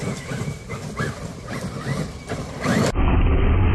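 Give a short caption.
Traxxas X-Maxx electric RC monster truck driving, its brushless motor giving a few short rising whines.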